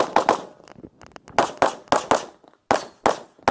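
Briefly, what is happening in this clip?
Pistol shots from an Open-division race pistol with a compensator, fired rapidly: about twenty sharp cracks in quick strings of two to five with brief pauses between, as pairs of shots are put on each target.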